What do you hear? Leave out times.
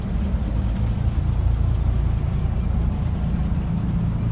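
Scania L94UB city bus heard from inside the passenger cabin: its five-cylinder diesel and ZF Ecomat automatic gearbox run steadily while the bus travels.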